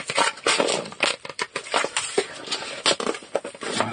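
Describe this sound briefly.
Fingers and fingernails picking and scratching at plastic packing tape on a cardboard box, with scattered sharp ticks and short crackles as the tape edge is worked loose.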